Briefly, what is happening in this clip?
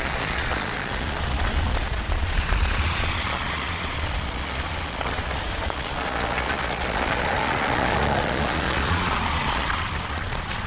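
Steady rain falling on a wet path and street, with wind rumbling on the microphone.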